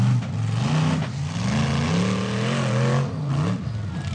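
Rock bouncer buggy's engine revving hard in repeated bursts as it climbs over boulders, the pitch rising and falling several times.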